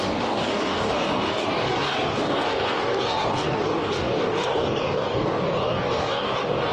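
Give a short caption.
Fighter jet passing overhead and flying away.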